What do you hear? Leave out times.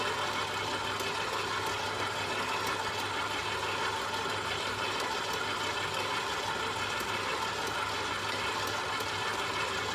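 Electric stand mixer running steadily, its motor humming as it mixes cookie dough, with a few faint ticks over it.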